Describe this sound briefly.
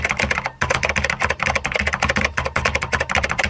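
Fast typing on a computer keyboard.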